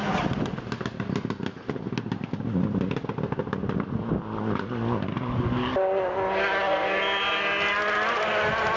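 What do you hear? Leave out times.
Rally cars driven flat out on a tarmac stage, one after another, engines revving hard with the pitch climbing in steps through quick gear changes.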